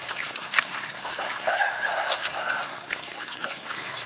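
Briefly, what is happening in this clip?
Many fish splashing and churning at the surface of a pond: a continuous crackle of small splashes with no break.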